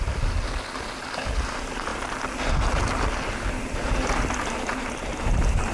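Mountain bike riding fast down a dirt singletrack: tyres rolling over dirt and small rocks, the bike rattling over bumps, with wind on the microphone. Two heavier jolts come about two and a half and five and a half seconds in.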